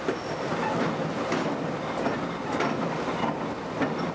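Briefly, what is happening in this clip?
Passenger train wheels rolling along the rails: a steady rumble broken by frequent, irregular clicks and clacks from the track joints.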